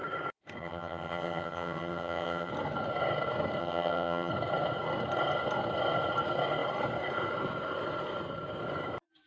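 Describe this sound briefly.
Hand-turned stone quern grinding grain coarsely: a steady rumbling grind of stone on stone.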